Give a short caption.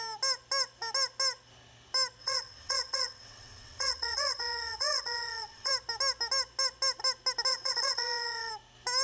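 Yellow rubber screaming-chicken toy squeezed over and over, giving a quick series of short squawks that each rise and fall in pitch.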